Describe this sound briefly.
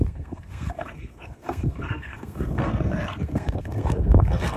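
A pack of wolves squabbling over a carcass.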